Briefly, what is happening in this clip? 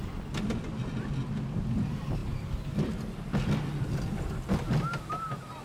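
Roller coaster car rumbling along its steel track with wind on the microphone, marked by several sharp clanks.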